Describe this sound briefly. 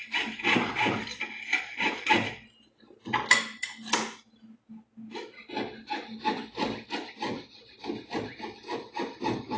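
Jeweler's saw cutting out chain links from a 1.2 mm sheet of old-coin metal, quick back-and-forth rasping strokes that stop briefly a few times.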